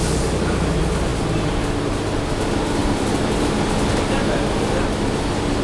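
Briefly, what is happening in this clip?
Cabin noise of a 2017 New Flyer XDE40 diesel-electric hybrid bus (Cummins L9 engine, Allison EP40 hybrid drive) under way: steady running and road noise with a constant hum.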